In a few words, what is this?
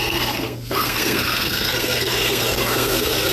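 RC car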